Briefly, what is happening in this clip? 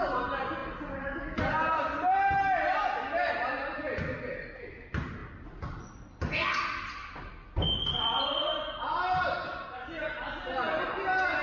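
A basketball bouncing and thudding on a wooden gym floor during play, with players' voices calling out through most of it and echoing in a large hall. A few short high squeaks cut in along the way.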